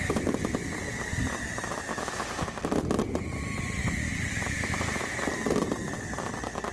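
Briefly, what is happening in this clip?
Fireworks finale.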